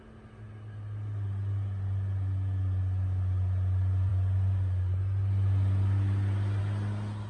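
Diesel engine of a heavily loaded sugarcane truck running at a steady low pitch, growing louder as it comes round the bend. Tyre and road noise swells near the end as it passes close by.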